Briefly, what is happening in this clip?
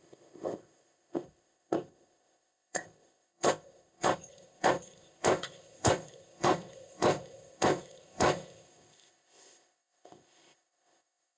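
Hammer tapping a small chainsaw part down into place.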